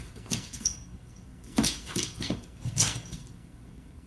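A cat pouncing after a laser dot around a paper grocery bag on a hardwood floor: a few short thumps and scuffs of paws and paper, the loudest about two and three seconds in.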